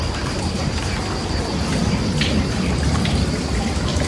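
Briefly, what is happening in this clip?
Garden fountain trickling faintly into its stone basin, with a few scattered drips.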